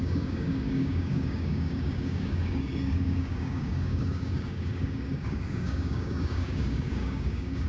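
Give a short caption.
Freight train's tank cars and covered hopper cars rolling past close by: a steady, loud rumble of steel wheels on rail.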